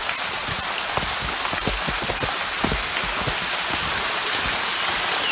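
Small waterfall pouring into a rocky pool: a steady rush of falling and splashing water.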